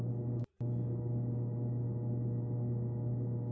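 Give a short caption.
A steady, unchanging drone.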